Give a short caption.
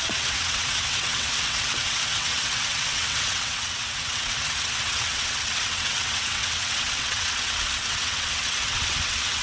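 Rain Jet No. 14 brass full-circle shrub spray sprinkler head running, its fan of water spraying with a steady hiss.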